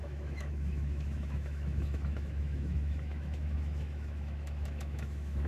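Steady low engine drone of an amusement-park miniature train running as it carries its riders along the track, with a few light clicks over it.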